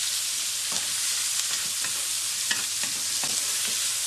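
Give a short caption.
Sliced green chili peppers and garlic sizzling steadily in hot oil in a wok as they are stir-fried with a wooden spatula, which gives a few light clicks against the pan.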